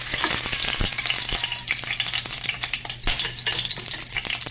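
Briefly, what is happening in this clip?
Two small brown anoles frying in hot olive oil in a small pan, sizzling and crackling steadily.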